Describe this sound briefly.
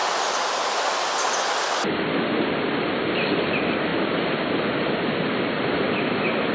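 Mountain stream water running over rocks, a steady rush.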